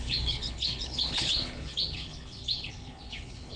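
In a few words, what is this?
junglefowl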